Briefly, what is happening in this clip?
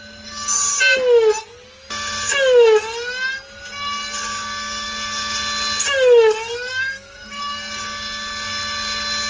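Desktop CNC mill spindle whining as a 3.25 mm drill cuts into an aluminum mold block.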